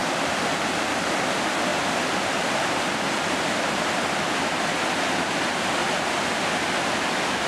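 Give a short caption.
River water rushing steadily over stones in shallow rapids.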